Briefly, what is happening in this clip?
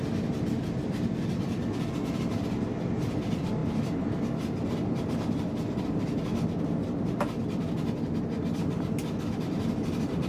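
Steady cabin noise of an Airbus A330 airliner on approach: a loud, even rumble of engines and airflow heard inside the cabin.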